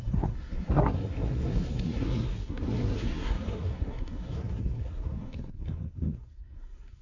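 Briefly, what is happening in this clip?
Wind buffeting the microphone in a steady low rumble, with a few short crunches mixed in.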